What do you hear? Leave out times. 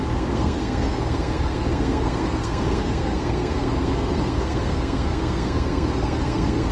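Water well drilling rig's engine running steadily at an unchanging speed while the rig's mast is being raised upright.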